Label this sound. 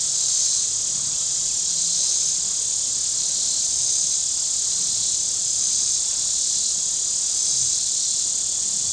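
cicadas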